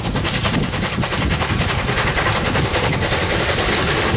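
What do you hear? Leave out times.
Rebuilt Bulleid Battle of Britain class three-cylinder steam locomotive working a passenger train, a fast run of exhaust beats over a rumble, growing steadily louder as it approaches.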